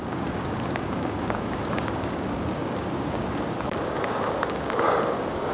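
Driving rain falling as a steady rush of noise with scattered drop hits, swelling briefly about five seconds in.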